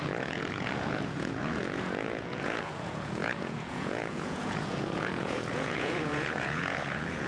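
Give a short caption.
Motocross motorcycle engines revving hard, their pitch rising and falling continuously as the bikes climb ruts and take jumps.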